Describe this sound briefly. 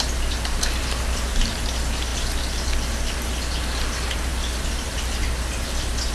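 Light, scattered clicks and taps from working at a computer keyboard, over a steady low hum.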